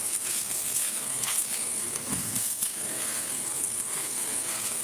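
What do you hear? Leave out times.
Victor V9 cordless vacuum running steadily: a high whine over rushing air as its nozzle sucks caked dust and fluff off the parts of a clogged cordless vacuum. The tone shifts briefly now and then as the nozzle moves across the dirt.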